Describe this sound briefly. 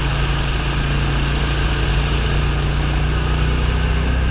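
Side-by-side UTV engine running steadily, heard from on board while driving through a shallow creek and over gravel, with water splashing around the wheels.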